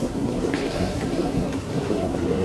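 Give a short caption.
Schindler traction elevator.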